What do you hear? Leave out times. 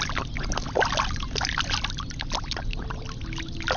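Water and mud splashing and sloshing in irregular bursts, over a steady low rumble.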